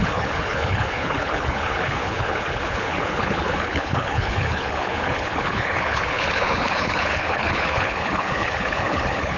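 Water flowing steadily along a concrete-lined irrigation channel, a continuous rushing where it tumbles over a small drop.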